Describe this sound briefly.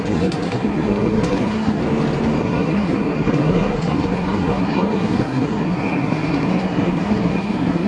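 Scania L94UB city bus under way, heard from inside the passenger cabin: a steady engine drone over road and cabin noise. Its ZF automatic gearbox is very quiet.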